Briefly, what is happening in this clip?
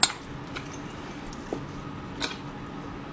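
Metal spoon stirring al-bap in an earthenware ttukbaegi, with scattered scrapes and sharp clinks against the pot.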